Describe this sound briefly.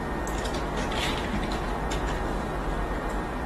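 Scattered computer keyboard keystrokes and mouse clicks, a few at a time with pauses between, over a steady low hum.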